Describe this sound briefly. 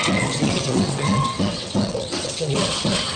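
Water splashing in a bucket and on a wet concrete floor during a hand car wash.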